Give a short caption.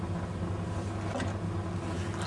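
Electric potter's wheel running with a steady low motor hum while a clay goblet is thrown on it. Three brief sharp clicks cut through.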